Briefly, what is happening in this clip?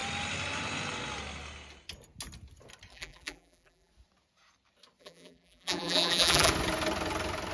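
Diesel engine running.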